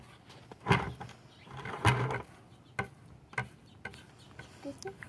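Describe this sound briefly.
Foam sponge brush dabbing and rubbing acrylic paint onto a plywood board: a run of light scrapes and small taps.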